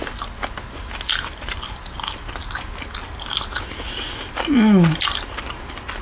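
Close-miked mouth sounds of someone chewing homemade pizza, with scattered sharp clicks and crunches, the strongest about a second in. About four and a half seconds in comes a short hum of voice that falls in pitch.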